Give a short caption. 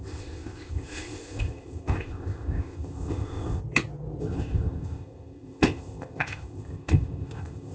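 Screwdriver clicking and tapping against the plastic air filter housing of a Homelite chainsaw as a housing screw is undone: irregular small clicks and knocks, a few of them sharper, over low handling rumble.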